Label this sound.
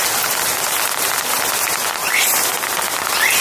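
rain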